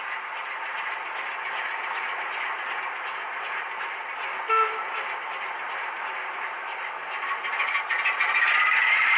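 Class 08 diesel shunter sound from an ESU HiFi sound decoder, played through a model locomotive's small speaker. The engine idles steadily, with a short horn pip about four and a half seconds in. Near the end the engine revs up loudly, rising in pitch, as the loco pulls away.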